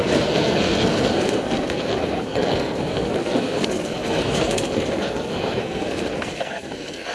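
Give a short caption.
Mountain bike rolling fast down a dirt trail: tyres grinding over dirt and the bike rattling over bumps as a steady rough rush.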